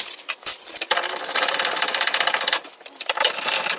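Light mechanical clicking of a hand screwdriver and screws as the mirror's metal mounting bracket is fastened to the wall. A fast, even run of small clicks comes about a second in and lasts under two seconds, followed by a few separate ticks.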